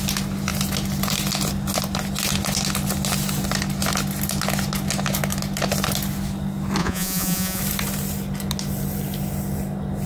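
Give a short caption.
Cats eating dry kibble from steel bowls.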